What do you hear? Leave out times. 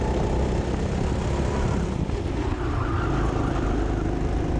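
Go-kart engine run hard and heard loud and close from the driver's seat, its pitch rising as the kart speeds up and dropping each time it slows.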